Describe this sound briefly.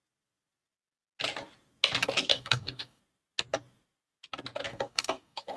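Typing on a computer keyboard in several quick runs of keystrokes with short pauses between them.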